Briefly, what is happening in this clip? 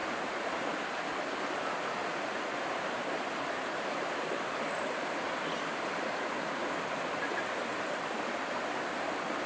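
Running water in a creek or stream, a steady unbroken rush of flowing water.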